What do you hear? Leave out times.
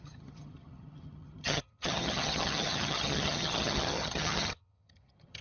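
A power wrench tightening a bolt.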